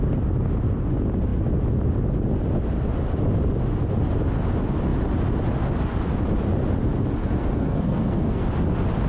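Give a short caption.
Steady road noise of a car driving at speed: a low tyre and wind rumble with no pitch changes or breaks.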